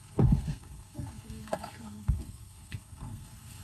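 Eggs and pancake batter sizzling in a cast-iron skillet, while a spoon scoops batter from a metal saucepan. A sharp knock of the spoon on the cookware about half a second in is the loudest sound, followed by a few lighter clinks.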